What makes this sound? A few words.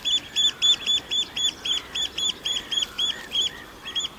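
bird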